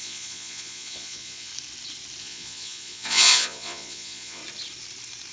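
Bacon and ham frying on a Blackstone flat-top griddle: a steady, high sizzle. About three seconds in there is a brief, much louder burst of noise.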